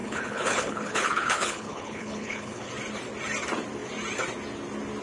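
Objects being handled: a series of short clatters and rustles, bunched about half a second to one and a half seconds in and again near four seconds, over a steady low hum.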